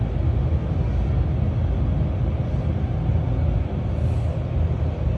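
Steady low rumble, with no distinct events.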